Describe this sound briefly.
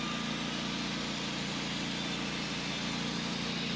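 Wood-Mizer LT15 portable band sawmill cutting a small hickory log: its gas engine runs steadily under load while the band blade hisses through the wood.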